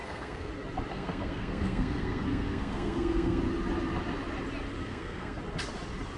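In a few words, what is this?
train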